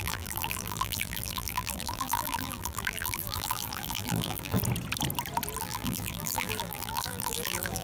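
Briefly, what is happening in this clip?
Shallow running water trickling and babbling, a steady wash dotted with many small splashes and bubbling clicks.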